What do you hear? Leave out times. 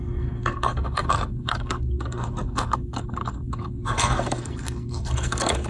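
Plastic bait packaging crinkling and clicking as a soft plastic swimbait is worked back into it by hand.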